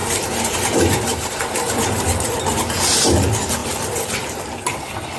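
Hand whisk beating yogurt and spice powders in a glass bowl: rapid, repeated scraping strokes against the glass.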